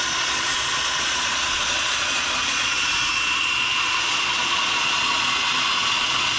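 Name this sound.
circular saw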